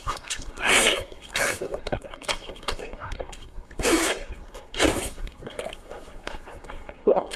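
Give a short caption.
Close-miked eating of chili-glazed grilled ribs: irregular bites and wet chewing of the saucy meat, with a handful of louder bites spaced through.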